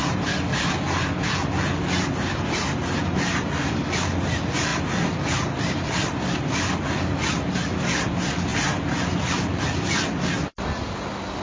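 A long board scraped hard back and forth across denim jeans stretched over a stuffed form, wearing the fabric ragged to make ripped jeans: fast, even scraping strokes, about three a second, that stop abruptly near the end.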